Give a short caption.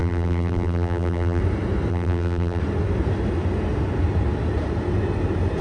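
A train running on the rails, with a steady, continuous rumble and rail noise.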